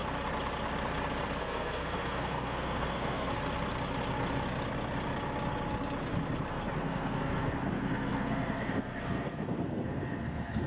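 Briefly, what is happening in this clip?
Detroit Series 60 12.7-litre diesel in a Volvo semi truck, idling steadily.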